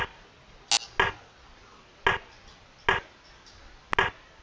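A rapid, uneven run of sharp clicks, about seven in under five seconds, as moves are played one after another in an online blitz chess time scramble.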